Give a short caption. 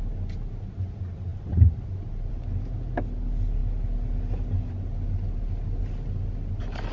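Inside a car creeping forward at low speed: a steady low engine and road rumble.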